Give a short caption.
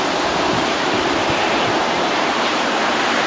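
Steady rushing roar of a distant jet airliner's engines as it lands and rolls out, with strong wind buffeting the microphone.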